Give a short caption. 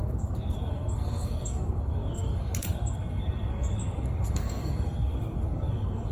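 Small birds chirping over a steady low background rumble, with a few sharp clicks from a plastic utility knife and a screwdriver being handled.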